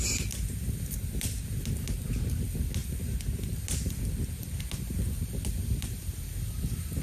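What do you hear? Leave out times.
Wood fire crackling in a fire pit: irregular sharp pops and snaps.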